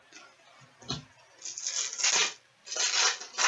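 Crinkling rustle of a foil trading-card pack wrapper and cards being handled, in a few short bursts, with a soft knock about a second in.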